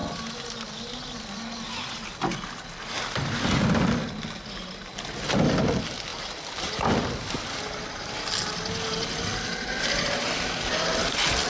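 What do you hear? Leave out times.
Axial SCX10 III scale RC crawler with a brushed 550-size electric motor, crawling over rock.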